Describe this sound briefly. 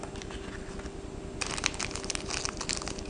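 Small clear plastic packaging bag crinkling and rustling as it is handled, in several bursts, over a faint steady hum.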